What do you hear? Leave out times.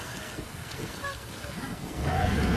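Film soundtrack of a storm: heavy rain with deep thunder-like rumbling.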